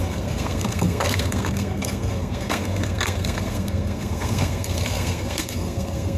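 Groceries being handled while shopping: a handful of separate sharp clicks and taps from plastic meat trays and produce going into a plastic shopping basket, over a steady low hum of supermarket background.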